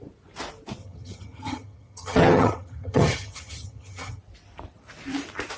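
Crunchy bite into a toasted-bread and lettuce sandwich, the loudest crunch about two seconds in, followed by a string of smaller crunching chews.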